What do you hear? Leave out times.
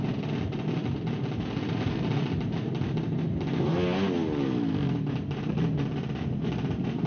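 Drag racing motorcycle engines revving hard and continuously.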